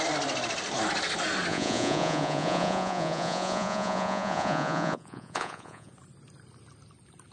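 Rally car engine revving hard at speed, its pitch rising and falling repeatedly. About four and a half seconds in it cuts off suddenly to a quiet background with a single sharp click.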